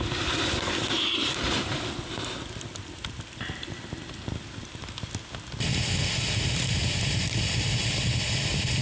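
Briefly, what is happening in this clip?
Wood fire burning in a stove, hissing with scattered crackles and pops.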